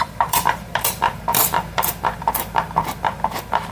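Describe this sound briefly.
Hand-pumped oil sprayer misting oil over raw seasoned pork ribs.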